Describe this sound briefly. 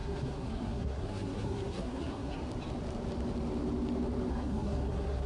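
Spinning reel being cranked steadily as a lure is retrieved, a faint low whir, with a few faint bird chirps.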